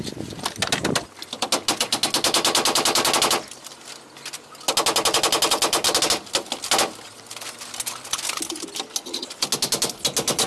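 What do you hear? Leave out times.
A wooden mallet pounding bamboo.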